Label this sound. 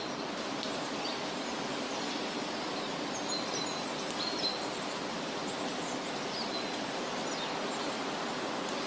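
outdoor ambience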